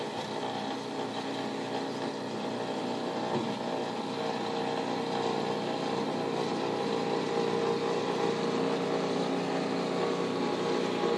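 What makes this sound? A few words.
engine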